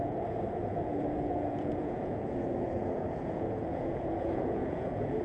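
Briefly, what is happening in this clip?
Steady hubbub of a busy city square: a mix of distant voices and traffic rumble, with no single sound standing out.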